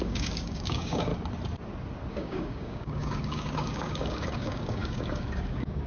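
Liquid being poured into a container, with a few short handling clicks in the first second or so.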